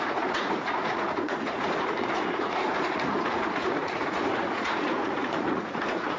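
Many cattle hooves clattering and knocking in a dense, irregular patter as a herd of Holstein cows walks down a livestock truck's metal, cleated loading ramp.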